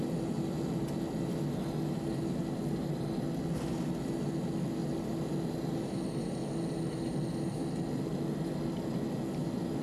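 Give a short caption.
Cabin noise of an Airbus A319 taxiing with its engines at idle: a steady drone with a constant hum and no change in level.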